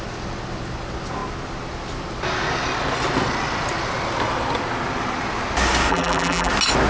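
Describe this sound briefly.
Road traffic noise runs steadily behind food-prep handling sounds: scattered sharp clicks, and dried seafood crinkling as it is pressed into a stainless mesh broth strainer.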